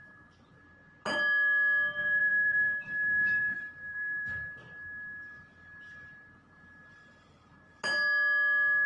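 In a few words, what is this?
bell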